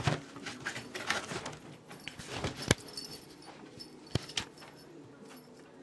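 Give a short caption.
Scottish straight kitten scuffling, scratching and pouncing on a fabric surface while chasing a feather wand toy, with light metallic clinks from the toy's clip.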